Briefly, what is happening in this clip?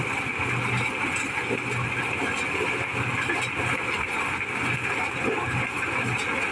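Mobile corn sheller running steadily under load, its engine and threshing drum going as whole unhusked cobs are fed through and shelled kernels stream out of the chutes.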